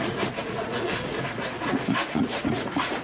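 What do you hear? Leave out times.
Three-week-old golden retriever puppies suckling and jostling at their mother: a steady jumble of small suckling, squirming and soft grunting noises.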